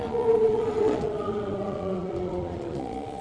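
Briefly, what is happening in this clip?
Toei 5300 series train's Mitsubishi GTO-VVVF inverter and traction motors heard from inside the car as it slows: several whining tones glide steadily down in pitch.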